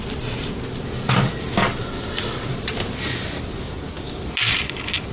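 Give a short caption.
Steady room noise with four short, sharp clicks or clinks.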